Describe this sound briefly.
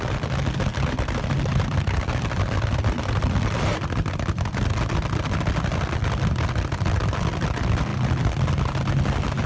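Drag-racing engines running in a loud, steady, overloaded rumble.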